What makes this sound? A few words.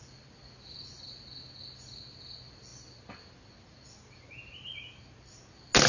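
rifle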